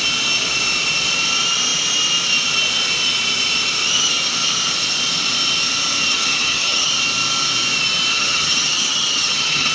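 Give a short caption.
Small RC helicopter flying: a steady high-pitched whine from its motor and rotor that wavers slightly in pitch.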